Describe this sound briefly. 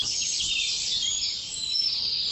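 Birds chirping and singing in a steady background of birdsong.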